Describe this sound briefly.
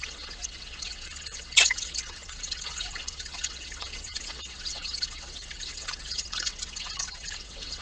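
Water trickling and dripping steadily over a small stone fountain, a busy patter of tiny drips. One sharp click stands out late on.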